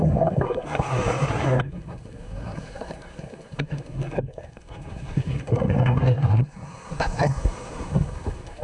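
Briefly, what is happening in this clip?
Water heard underwater.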